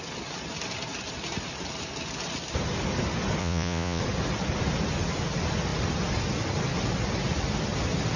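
Hail and rain falling steadily. About two and a half seconds in, it gives way to the louder, rushing roar of a muddy flash-flood torrent with a low rumble underneath.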